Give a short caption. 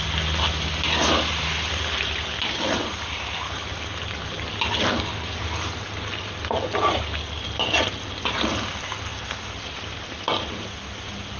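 Prawns sizzling as they fry in chili paste in a wok, with a spatula scraping and knocking against the pan at irregular moments as they are stirred in.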